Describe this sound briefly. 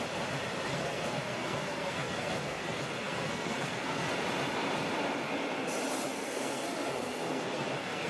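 Long train of open coal wagons rolling steadily past on the track, a continuous noise of wheels on rails.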